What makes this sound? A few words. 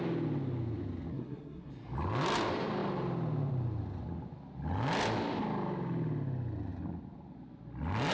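car exhaust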